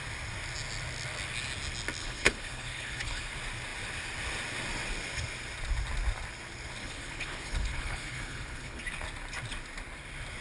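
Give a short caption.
A sportfishing boat's engines rumbling low and steady while white water churns and rushes at the stern.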